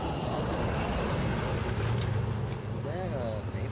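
A motor vehicle's engine running with a low, steady hum that swells in the middle. A brief voice is heard near the end.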